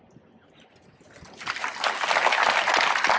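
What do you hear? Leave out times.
Crowd applauding.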